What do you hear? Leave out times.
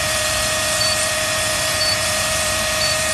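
Battery-powered pressure washer spraying water through an air-conditioner evaporator coil.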